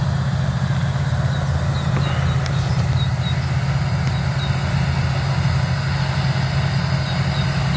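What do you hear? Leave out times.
Tractor engine idling, a steady low hum that does not change. Faint short high chirps repeat over it.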